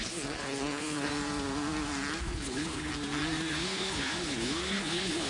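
Two-stroke motocross bike engine at high revs. Its pitch holds steady for a couple of seconds, then rises and falls repeatedly as the throttle is worked on and off.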